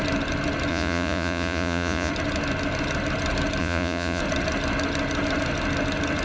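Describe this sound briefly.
Garden tractor's small engine idling steadily, heard close up, with an even pitch that holds throughout.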